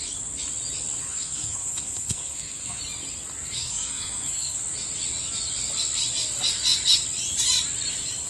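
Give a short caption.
Guinea pigs eating dry seed mix from a glass bowl, with rapid, irregular crunching, over a constant high-pitched hiss.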